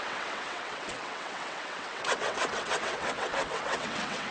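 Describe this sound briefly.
Water rushing over rocks in a small river, a steady hiss.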